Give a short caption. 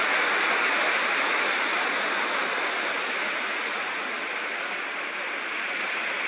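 Ocean surf washing up a sandy beach.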